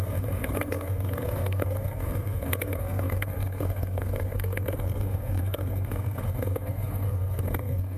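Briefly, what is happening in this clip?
Steady low rumble of a bicycle rolling on a paved road, heard through a seat-post-mounted GoPro Hero 2 that picks up the frame's road vibration.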